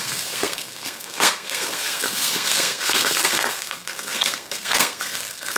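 Yellow plastic padded mailer sealed with duct tape crinkling and crackling as hands work it open, with a few sharp snaps of the packaging.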